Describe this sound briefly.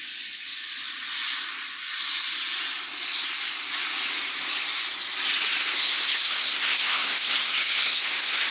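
Two steam locomotives, LMS Black 5 No. 5025 and a smaller engine ahead of it, working a train past.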